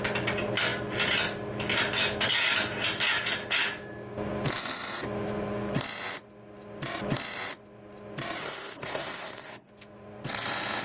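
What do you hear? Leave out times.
Miller-Matic 185 MIG welder laying a run of tack welds on steel.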